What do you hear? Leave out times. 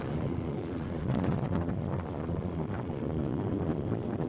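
Wind buffeting the microphone of a phone filming from a moving motorbike, with a loud, steady rushing noise throughout.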